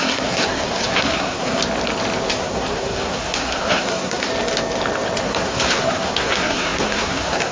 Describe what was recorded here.
During the winter the Samak-san temple is wrapped in large sheets of plastic to protect its aging wooden structure. The night wind moves the wind chimes that hang from the eaves of the main temple. Heavy vehicle sounds sometimes come up the valley from far below.